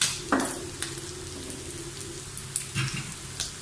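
Slices of pork sizzling steadily on an electric grill-and-hotpot pan, with several sharp clinks and scrapes of a ladle and utensils against the pan.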